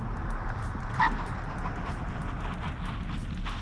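Kia Stinger braking hard from about 100 km/h to a stop: steady tyre and road noise with a low rumble, and a short tyre squeal about a second in as the brakes bite.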